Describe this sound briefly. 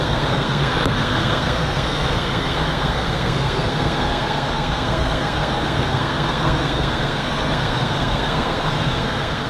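Steady rush of airflow over the canopy of a Twin Astir glider in flight, heard inside the cockpit.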